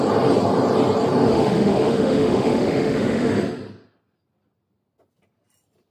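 Hand-held gas torch burning with a steady, loud rushing noise as its flame heats a metal gun part. It cuts off abruptly about three and a half seconds in, leaving near silence with a few faint ticks.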